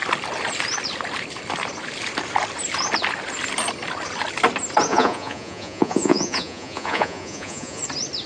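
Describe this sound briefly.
A bamboo raft being worked and poled on a shallow river: water splashing and sloshing, with a few sharp knocks. Small birds chirp with short, high, falling notes.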